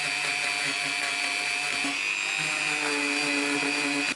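Dremel rotary tool running at speed, a steady high-pitched whine as it cleans rust off a steel stud in a warm-up regulator housing. Its pitch shifts slightly about three seconds in as the bit is pressed on, and it cuts off abruptly near the end.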